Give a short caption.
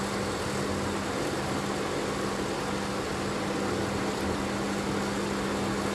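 Levin watchmaker's lathe running steadily while it drills a fine pivot hole, a constant electric motor hum over an even hiss.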